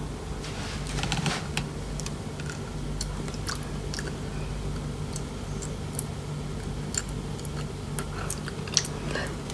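Biting and chewing on a cooked chicken foot: scattered small clicks and crunches of teeth working on the skin and bones, over a steady low hum.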